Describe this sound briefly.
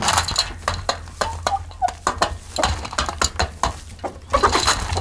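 A flock of chickens feeding on grain: many quick, sharp pecking clicks throughout, with hens clucking now and then.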